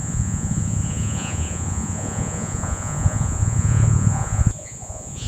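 A steady, high-pitched insect drone, with a few faint bird calls scattered through it, over a low rumble that cuts off suddenly about four and a half seconds in.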